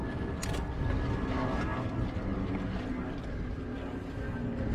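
Mountain bike riding over a dirt trail: a steady low rumble of wind and tyre noise on a camera riding along, with a short rattle of clicks just under a second in.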